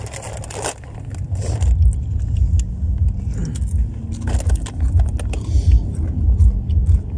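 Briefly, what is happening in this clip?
Crunching and chewing of rolled tortilla chips and rustling of snack bags as hands dig in.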